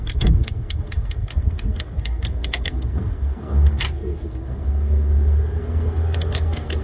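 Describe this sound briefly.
A ratchet wrench clicking in quick bursts while he works on fasteners in the engine bay.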